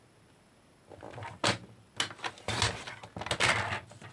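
Paper trimmer cutting thick white cardstock: the blade carriage scrapes along the rail and ends in a sharp click, followed by a few more clicks and a longer rasp of card and trimmer being handled near the end.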